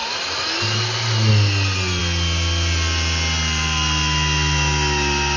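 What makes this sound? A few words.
angle grinder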